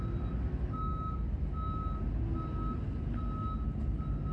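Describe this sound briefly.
Diesel engine of a Scania P truck idling with a steady low rumble.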